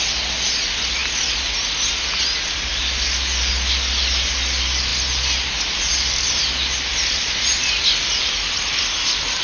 Památník Boženy Němcové, Slovanský ostrov, Praha, Czechia - Spring gathering of starlings
Evening suddently arrived flogs of starlings to Prague. Recorded with Zoom H2N.
sonicity.cz